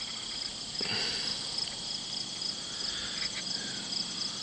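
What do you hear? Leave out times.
Field crickets chirping steadily in a fast pulsing trill, with a few scattered knocks of handling against the locomotive.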